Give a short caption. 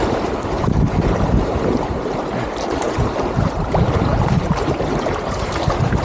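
Shallow river water rushing and splashing around a packraft running a rocky riffle, a steady noisy wash with irregular low rumbles.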